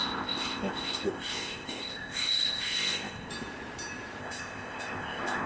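Two-car 6000-series electric train's wheels squealing as it rounds a tight street-running curve at low speed, over a low rumble of running gear. A steady high squeal gives way about three and a half seconds in to a fainter, lower squeal as the train draws away.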